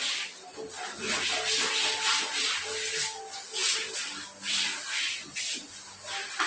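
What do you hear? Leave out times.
Cloth wiping and scrubbing the shelves of a wooden shoe rack, a run of uneven rubbing strokes.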